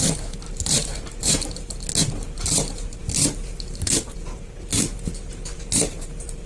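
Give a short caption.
Chef's knife chopping fresh cilantro on a wooden cutting board.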